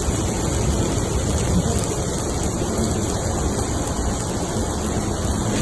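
Meat and vegetables sizzling on a hot stone griddle slab over charcoal: a steady, dense hiss that cuts in suddenly.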